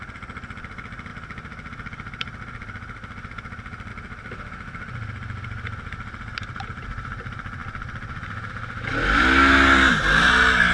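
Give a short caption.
Off-road vehicle engine running at a steady drone while driving on sand, with a few light clicks.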